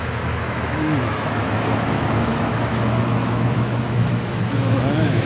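City street traffic noise: a steady rumble of car engines and tyres on the road, with no sharp events.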